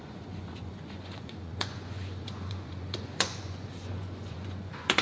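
Sharp clicks of a van bug net's fasteners being pressed home along the sliding-door frame: single clicks about two and three and a half seconds in, and a quick pair near the end, with fainter ticks between, over a low steady hum.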